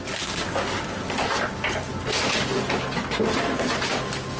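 Cardboard and paper packaging rustling and scraping in irregular crinkles as a boxed kitchen knife and other items are unpacked.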